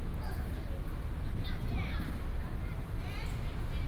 古莊公園, Taipei City - in the Park
in the Park, Child, Construction sound